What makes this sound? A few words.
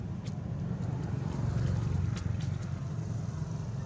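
vehicle engine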